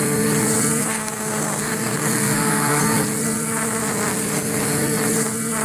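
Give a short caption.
Brush cutter with 2.2 mm nylon trimmer line, its small engine running steadily at high speed while the spinning line cuts through grass, with a high hiss over the engine note.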